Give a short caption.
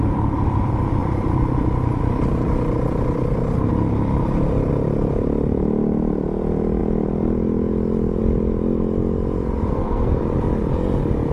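Yamaha WR250 trail bike's single-cylinder four-stroke engine running steadily while riding, its pitch rising and falling with the throttle.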